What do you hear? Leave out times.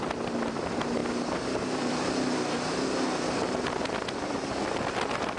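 Jersey skiff race boat's inboard engine running at speed under a steady rush of noise. Its pitch wavers up and down.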